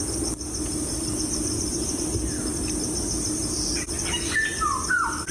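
Forest ambience: a steady insect chorus with a high, rapidly pulsing drone, and a bird calling a few short gliding notes near the end.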